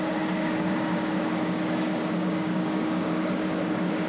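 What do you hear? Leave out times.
Steady machinery hum from a submersible, a constant noise with several unchanging low and mid tones that neither starts, stops nor changes pitch.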